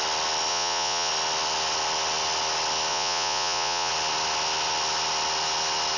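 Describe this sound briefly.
McGraw 3-gallon 1/3 HP oil-free pancake air compressor running continuously, its motor and pump filling the empty tank on the way to 60 PSI. It is a loud, steady drone with no change in pitch.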